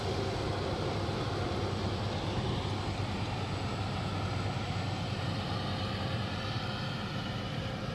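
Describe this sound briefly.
WD115 Pro compact tracked rice combine harvester running under load.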